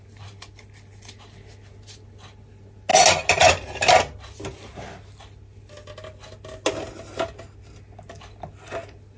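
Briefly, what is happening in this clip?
A metal spoon and gloved fingers scraping and stirring glutinous rice flour in a stainless steel bowl, faint soft scrapes and clicks.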